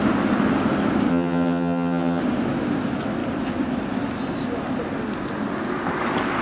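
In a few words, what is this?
street traffic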